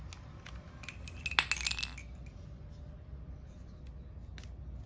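Painted wooden toy construction pieces clacking and knocking together as they are handled. Sparse light clicks are heard throughout, with a quick flurry of knocks and a brief ringing clink between about one and two seconds in.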